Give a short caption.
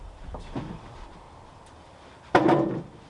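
Sawn cedar boards knocking against each other and the sawmill bed as they are handled: a few light wooden clacks.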